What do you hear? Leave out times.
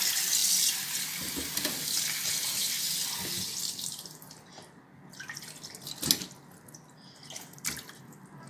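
Kitchen tap running steadily into a plastic basin while raw chicken is rinsed and rubbed by hand, with splashing.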